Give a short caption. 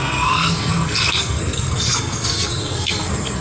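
Eating sounds of grilled pork ribs: many sharp wet smacks and clicks of chewing and lip-smacking. Under them runs a steady high insect drone.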